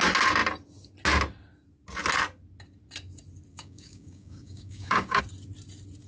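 Several scattered sharp metallic clicks and knocks as small steel lathe parts and a long hand tool are handled and set down on a chequer-plate metal bench.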